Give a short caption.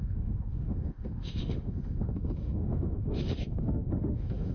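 Wind buffeting the microphone, a heavy low rumble throughout, with several brief hissing bursts.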